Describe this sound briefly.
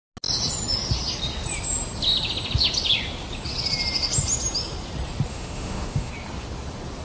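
Small songbird singing several short high trilling phrases in three bursts, over a steady low outdoor rumble.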